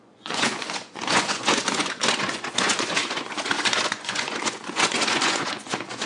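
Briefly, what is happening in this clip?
Plastic cat-food bag crinkling as it is handled and its top folded over, in two spells.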